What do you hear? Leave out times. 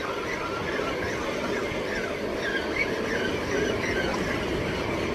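Steady roar of water pouring through the dam's open spillway gates and churning into whitewater below.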